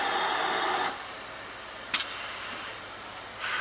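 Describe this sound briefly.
GWR 2884-class 2-8-0 steam locomotive 3822 hissing steam loudly as it draws slowly past with its train, steam escaping around its wheels.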